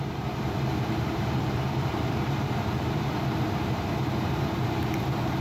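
A steady low hum under an even hiss from a running machine, with no change in pitch or level.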